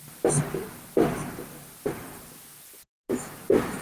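Marker pen writing on a whiteboard: a few faint, short taps and strokes at uneven intervals, the loudest near the end.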